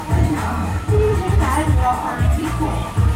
Recreation party, Moderator was speaking erotic words, Zoom H4n